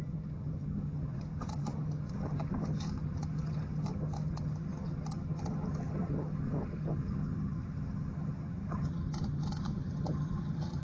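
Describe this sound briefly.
Steady wind rumble on the microphone of a moving camera, with scattered faint clicks.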